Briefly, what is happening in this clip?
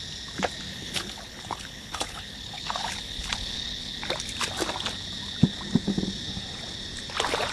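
Hands sloshing and splashing in shallow muddy water, groping for fish, in irregular bursts. Behind it a steady high-pitched animal chorus.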